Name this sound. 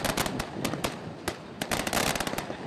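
crackling pops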